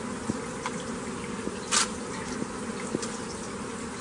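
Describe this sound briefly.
A steady buzzing drone like flying insects, with three sharp clicks and two brief moments where the sound cuts out.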